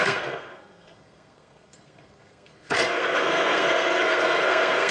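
DMF-42 geared-head drill press motor and gearbox switched on in tapping mode: a short burst of running sound right after the start button is pressed that dies away within half a second, then about three seconds in the spindle runs with a steady gear whine for about two seconds before cutting off sharply.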